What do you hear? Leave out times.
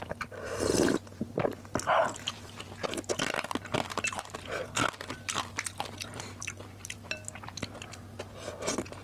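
Close-miked eating of glass noodles in a spicy-sour broth.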